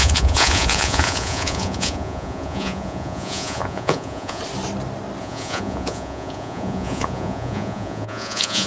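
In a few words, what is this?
plastic and paper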